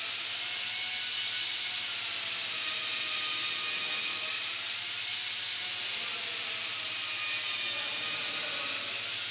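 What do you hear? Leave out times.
Process-plant equipment running: a steady loud hiss with a whine over it that wavers slowly up and down in pitch, over a low hum.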